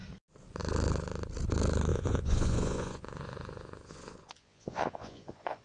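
A cat purring close to the microphone, a steady, fast-pulsed rumble for about four seconds. Near the end come a few sharp crackles of plastic bubble wrap under a kitten.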